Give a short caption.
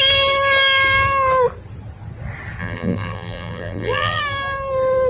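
Tabby cat giving two long, drawn-out yowls while being stroked.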